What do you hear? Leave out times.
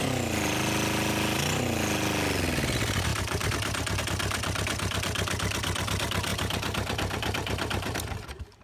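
Kubota Z482 twin-cylinder turbo-diesel in a converted Honda Superdream motorcycle starting almost at once after preheat and idling with a knocking diesel clatter.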